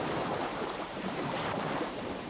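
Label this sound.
ocean waves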